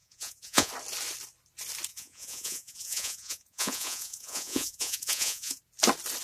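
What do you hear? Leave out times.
Thin plastic polybags and the plastic packets of boxers crinkling and rustling as they are handled, in irregular bursts with short pauses, and a few sharp taps as packets are set down.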